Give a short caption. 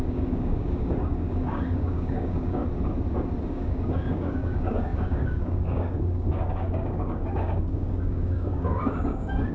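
JR 115 series 1000 electric train standing at the platform before departure: a steady low hum from its onboard equipment.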